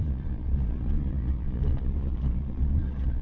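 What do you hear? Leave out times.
Cabin noise of a 2023 Toyota Rush GR Sport automatic driving along: a steady low rumble of its 1.5-litre four-cylinder engine and tyre noise heard from inside the car.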